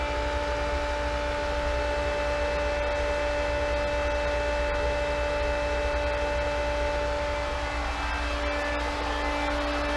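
A 1.5-horsepower Pentair SuperFlo variable speed pool pump running at maximum speed, making a steady hum with a steady whine over it.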